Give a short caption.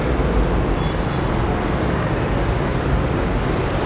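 Steady city street traffic: motorbikes and cars passing.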